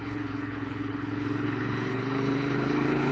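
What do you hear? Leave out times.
Royal Enfield Interceptor 650's parallel-twin engine under way.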